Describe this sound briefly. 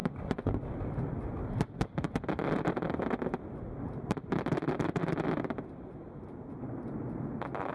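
Aerial fireworks display.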